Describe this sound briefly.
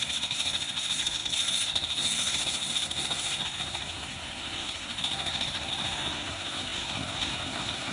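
Ursus C-330 tractor's two-cylinder diesel engine running under way, growing louder as the tractor comes closer.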